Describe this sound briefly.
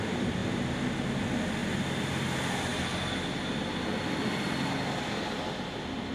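Yellow NS DM '90 diesel multiple unit at a station platform.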